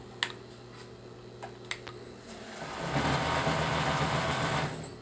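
Industrial coverstitch sewing machine running at speed for about two seconds, starting near the middle and stopping shortly before the end. Two sharp clicks come before it.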